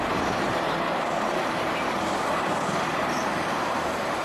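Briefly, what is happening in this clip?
NAS332 Super Puma helicopter flying past, a steady rush of rotor and turbine noise that gradually fades as it moves away.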